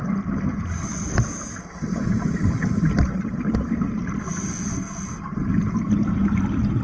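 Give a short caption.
Scuba diver breathing through a regulator underwater.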